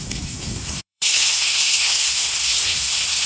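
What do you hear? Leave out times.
Three short pieces of sound in a row: a steady noise.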